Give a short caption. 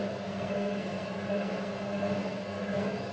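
Hotpoint 9530 washing machine on its distribution drain: the drum turning steadily with the laundry spread against it while the drain pump runs.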